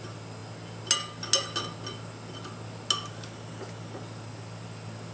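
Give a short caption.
Ceramic bowls and a utensil clinking against each other in a scattered run of sharp, ringing clinks.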